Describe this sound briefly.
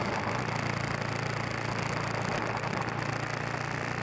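Kawasaki 454 LTD's parallel-twin engine running under way over a rush of wind and road noise.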